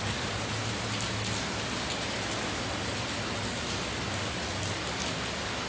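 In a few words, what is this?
rain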